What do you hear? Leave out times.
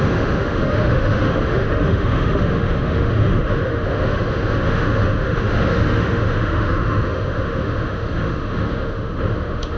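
Steady wind rush on the microphone over the running noise of a moving vehicle, a continuous low rumble with no distinct engine tone.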